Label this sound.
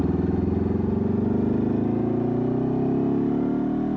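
motorcycle exhaust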